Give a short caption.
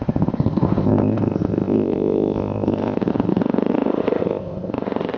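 Royal Enfield single-cylinder engine through a Way2Speed Cobra aftermarket silencer.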